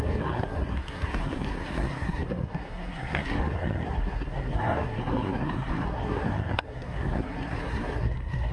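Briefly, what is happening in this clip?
Freefall airflow rushing over a skydiver's helmet camera: loud, steady wind noise on the microphone.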